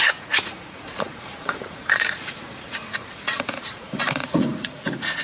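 Metal spatula cutting a fried egg on a stainless steel plate, its edge clinking and scraping against the steel in a series of sharp, irregular strikes.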